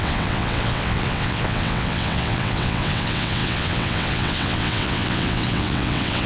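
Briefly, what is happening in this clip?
Steady hiss of wet weather on a slushy city street, with a low rumble underneath and a few faint ticks.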